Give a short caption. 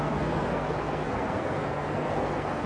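River water rushing over a stony bed in a steady hiss.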